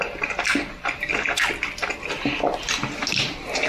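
A person chewing a bite of toasted egg-and-cheese pie close to the microphone: faint, irregular wet mouth clicks and smacks, with a sharper click a little after three seconds in.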